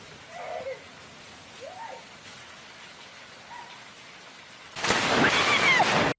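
Heavy rain falling on a lawn, with water pouring from a roof spout. About five seconds in, a lightning strike very close by lets out a sudden, very loud crack that lasts over a second, then the sound cuts off.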